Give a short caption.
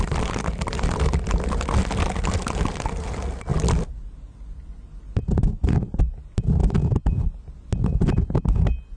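Tinsel pipe cleaner rubbed and scraped right against the ear of a binaural microphone, a dense crackling scratch with a rumble from the contact.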